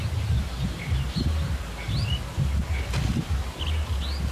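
Small birds chirping, short quick rising chirps about once a second, over a low uneven rumble.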